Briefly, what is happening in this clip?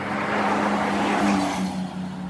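Highway traffic.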